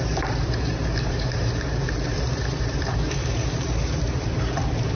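Meat sizzling on a grill at home yakiniku, a steady sizzle with many small pops and crackles and one sharper click about half a second in.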